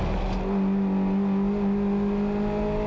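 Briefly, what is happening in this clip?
Toyota MR2 race car's four-cylinder engine heard from inside the cockpit, held at high revs under racing load. The pitch climbs and falls quickly several times at gear changes.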